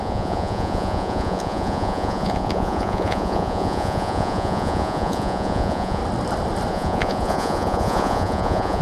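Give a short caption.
Fast, high river current rushing steadily over a rocky bed, with wind rumbling on the microphone.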